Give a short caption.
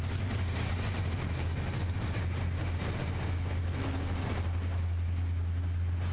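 Heavy diesel-electric freight locomotives hauling a loaded iron ore train uphill as they pass, with a deep, steady engine drone.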